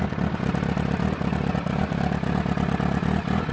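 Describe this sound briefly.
Sport motorcycle engine started.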